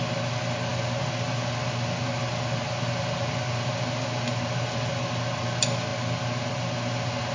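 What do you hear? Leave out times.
A steady mechanical hum runs throughout.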